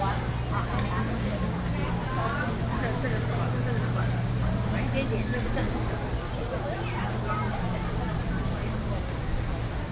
南屯市場, Nantun Dist., Taichung City - Traditional Markets
walking in the Traditional Markets, traffic sound, vendors peddling, Binaural recordings, Sony PCM D100+ Soundman OKM II